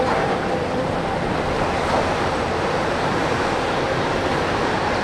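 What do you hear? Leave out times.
Heavy earthmoving machinery running steadily, with excavator and dump-truck diesel engines making a continuous rumble.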